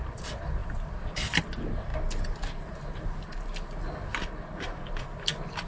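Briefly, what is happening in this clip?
Scattered small clicks and rustles of hands picking through food on a tray, with chewing, over a steady low hum.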